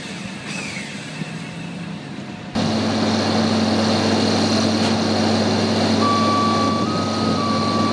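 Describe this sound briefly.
Airport cargo high loader (scissor-lift main-deck loader) at work.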